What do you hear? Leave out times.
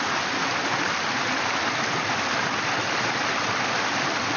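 Rushing stream water pouring over rocks and small cascades, a loud, steady wash.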